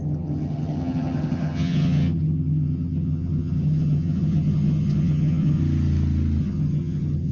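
Off-road rally pickup truck's engine revving hard under acceleration, climbing in pitch. About one and a half seconds in there is a brief loud hiss and a drop in pitch like an upshift. It then runs loud and steady, and its pitch falls near the end.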